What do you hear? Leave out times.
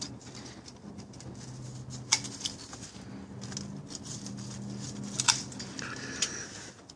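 Hand pruning shears snipping thorns and twigs off a citrus tree.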